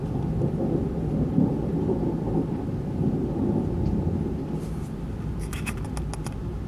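Rolling thunder rumbling low, strongest at the start and slowly easing off. About five and a half seconds in comes a quick run of sharp clicks.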